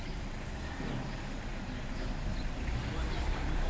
Rokku Buhagiar, Qrendi, waiting for the bus, ambience at noon
(SD702, DPA4060)
6 April 2017, ~12:00